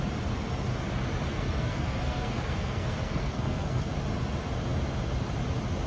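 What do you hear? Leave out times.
Steady flight-deck noise of an Airbus A320 in flight on approach to landing: a constant low rumble with hiss over it.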